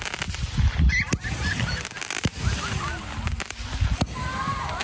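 Z121 ground firework fountain spraying stars, crackling continuously with several sharp pops. Short high cries that rise and fall come over it a few times, most clearly about a second in and after four seconds.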